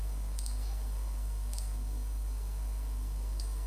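Computer mouse clicking three times at uneven intervals while a software command is picked, over a steady low hum.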